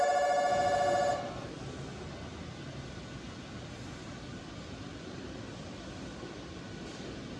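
An electric bell at the railway station rings loudly and rapidly at one steady pitch, then stops after about a second and a half. After it comes a steady background hum of the station and the standing train.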